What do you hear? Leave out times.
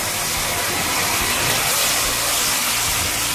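Raw banana pieces deep-frying in hot oil in an iron kadhai: a steady sizzle of bubbling oil.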